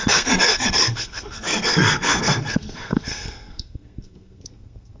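A person's loud, breathy huffing close to the microphone for nearly four seconds, then it dies away.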